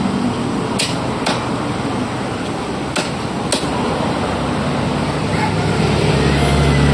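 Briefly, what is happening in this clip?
Heavy cleaver chopping through chicken on a wooden log chopping block: about nine sharp single knocks, spaced irregularly. A rooster crows in the background.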